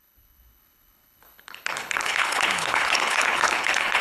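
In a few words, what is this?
applause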